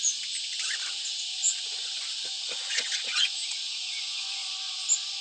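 Budgerigars chirping and twittering: short, sharp high chirps scattered through, with a small cluster of brief calls in the middle, over a steady high-pitched hiss.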